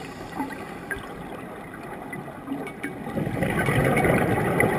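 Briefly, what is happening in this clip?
Scuba regulator exhaust bubbles as a diver breathes out underwater, in three long bubbling bursts with quieter stretches of breathing in between, heard through the camera's underwater housing. One sharp click sounds between the first two bursts.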